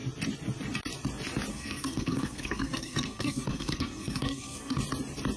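Sugar-coated popcorn tumbling inside a lidded pan as the pan is swirled round on a gas burner. It makes a dense, irregular run of sharp clicks and light knocks as the popcorn hits the pan and the glass lid.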